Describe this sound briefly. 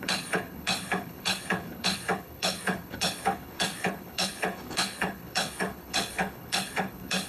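StepX-3000 CO2 compressor and extraction machine running its recovery cycle.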